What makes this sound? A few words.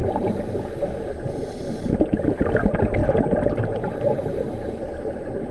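scuba bubbles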